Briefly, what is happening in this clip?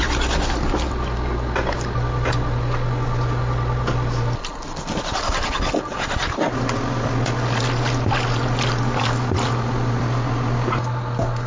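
Kitchen work sounds over a steady low equipment hum: repeated knocks and taps of gloved hands, food and a knife on plastic cutting boards.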